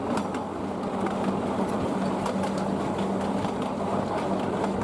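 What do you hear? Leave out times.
Narrow-gauge passenger train running along the track, a steady rumble with faint wheel clicks.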